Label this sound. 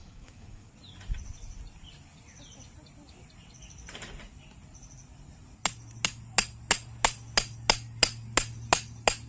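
knocking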